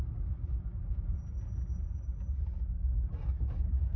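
Steady low rumble of a 1980 Chevrolet pickup's engine and drivetrain, heard inside the cab while it is being driven.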